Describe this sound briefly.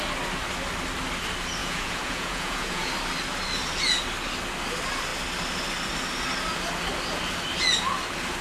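Birds in an aviary chirping.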